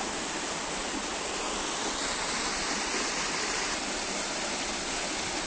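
Small waterfall cascading down steep rock faces: a steady, even rush of falling water.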